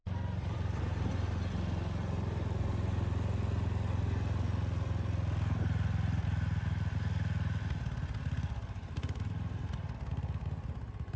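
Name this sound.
small engine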